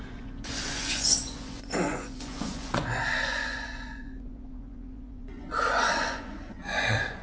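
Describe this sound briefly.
A person breathing audibly.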